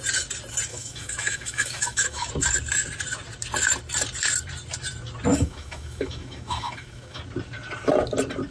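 Clock movement being eased out through the front of its case: light rubbing and scraping with small clicks and clinks, and a few sharper clicks about three and a half seconds in and again near the end.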